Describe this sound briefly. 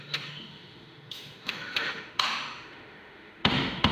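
Aluminium sliding door and its frame being worked while a door lock is fitted.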